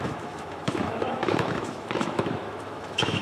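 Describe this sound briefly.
Basketball bouncing on an outdoor hard court as players dribble and run: a string of sharp, irregular thuds, with a few short high squeaks of basketball shoes.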